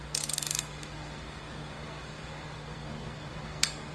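Ratcheting torque wrench clicking rapidly for about half a second as it is swung back on a fuel injector hold-down bolt, then two sharp clicks near the end as the wrench clicks off at its 120 inch-pound setting. A steady low hum runs underneath.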